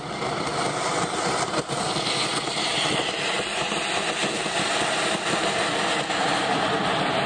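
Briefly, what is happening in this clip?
Anar flower-pot firework fountains spraying sparks up against a steel plate.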